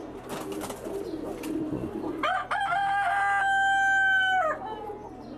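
A rooster crowing once, one long held call of about two seconds about halfway through, over the low cooing of caged pigeons.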